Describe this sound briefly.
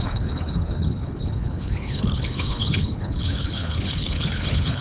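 Spinning reel cranked in uneven spells under the load of a large hooked fish, its gears whirring, over a steady low rumble.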